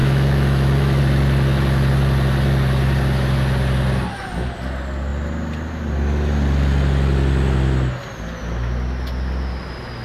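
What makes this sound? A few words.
car engine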